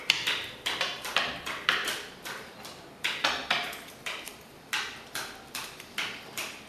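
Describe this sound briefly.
Playing cards being handled and laid down on a tabletop.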